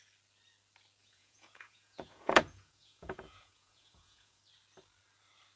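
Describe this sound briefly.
Small clicks and scrapes of a plastic butter tub being opened and a knife spreading butter on a slice of bread.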